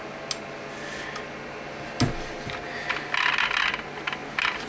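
Hands handling a plastic infrared beam sensor on its wooden mount: a few light clicks, a knock a little over two seconds in, and a short rattle of plastic clicks and scraping around three and a half seconds.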